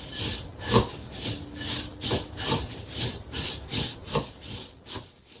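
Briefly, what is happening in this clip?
Wooden chopsticks stirring oiled, crumbled dried seaweed in a glass bowl.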